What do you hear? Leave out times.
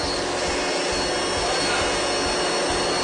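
Homemade propane-fuelled jet turbine being spun up by its starter.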